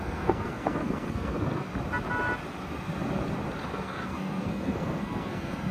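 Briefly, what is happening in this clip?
Truck engine running amid road traffic noise.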